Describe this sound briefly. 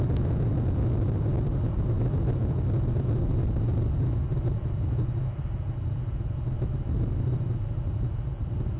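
Steady, loud low rumble of wind buffeting an outdoor webcam microphone.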